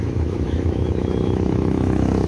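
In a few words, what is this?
motorcycle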